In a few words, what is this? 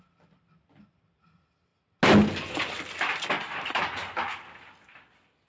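firecracker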